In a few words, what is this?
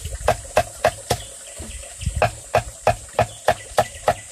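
machete chopping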